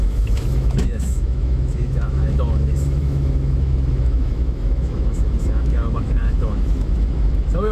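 Car driving on a road, heard from inside the cabin: a steady low engine and road drone.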